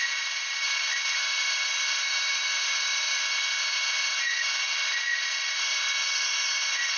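Metal lathe running with a steady high whine made of several even tones, while the tool cuts grip grooves into the spinning metal part, giving a few faint short chirps.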